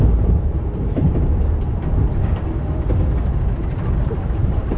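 Suspended roller coaster train running high on its steel track, heard on board as a heavy, steady low rumble.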